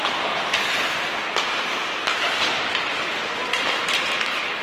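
Ice hockey play: a steady scraping hiss of skates on ice, broken by several sharp clacks of sticks and puck.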